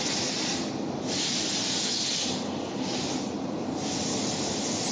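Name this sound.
breathing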